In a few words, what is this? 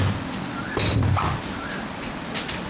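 power tool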